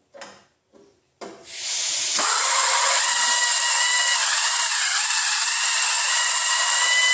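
Electric drill drilling out a spot weld through two layers of car-body sheet steel. It spins up about one and a half seconds in, bites into the metal and runs steadily with a high whine for about five seconds, then stops.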